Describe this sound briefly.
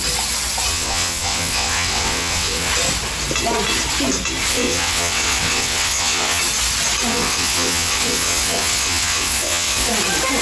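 Steady crackling, rustling noise full of small clicks.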